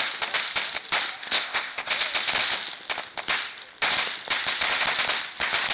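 A long string of firecrackers going off in a rapid, continuous run of cracks, easing briefly a little after two and a half seconds in and then picking up again.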